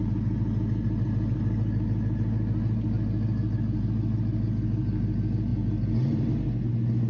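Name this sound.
truck engine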